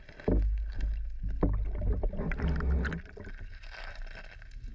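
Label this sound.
water splashing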